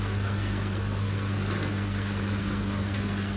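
Steady rain falling on a wet concrete patio, an even hiss with a few faint drips, under a steady low electrical or mechanical hum.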